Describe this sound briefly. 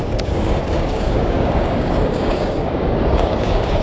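Steady rushing wind noise on a point-of-view camera's microphone, mixed with the scraping rumble of a rider sliding downhill over packed, tracked snow.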